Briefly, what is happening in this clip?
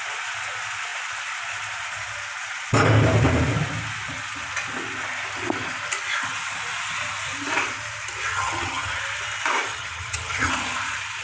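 Meat pieces frying in hot masala in a black wok, sizzling steadily while a metal spatula scrapes and stirs against the pan.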